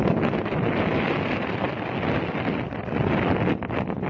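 Wind buffeting the microphone of a moving motorcycle: a steady, loud rush of noise.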